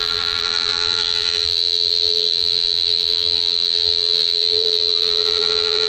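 Frogs calling in a marsh chorus, with rattling pulsed croaks coming in waves, under a steady high-pitched buzzing reel that carries on throughout.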